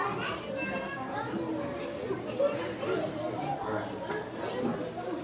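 Indistinct chatter of many children's voices, with no single voice standing out.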